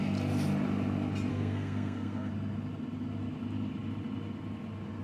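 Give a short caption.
A motor vehicle engine running nearby.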